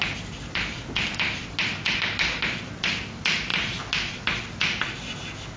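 Chalk writing on a blackboard: a run of sharp, irregular taps, about three a second, as the chalk strikes the board at each stroke, with faint scratching between them.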